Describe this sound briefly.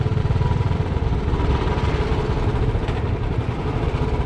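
Motorcycle engine running steadily at low road speed, heard from the rider's seat as a continuous low rumble.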